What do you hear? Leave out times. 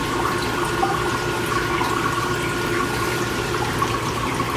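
Aquarium filter running: a steady trickle and bubbling of water with small drips, over a faint steady hum.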